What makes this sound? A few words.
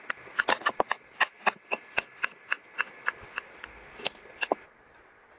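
taps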